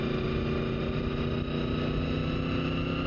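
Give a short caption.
Motorcycle engine running at riding speed under heavy wind and road rush.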